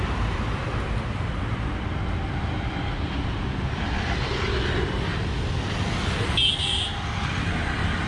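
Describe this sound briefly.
Road traffic on a multi-lane city road: a steady wash of car engine and tyre noise with a low rumble.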